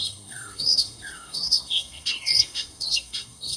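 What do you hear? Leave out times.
Oriental magpie-robin singing.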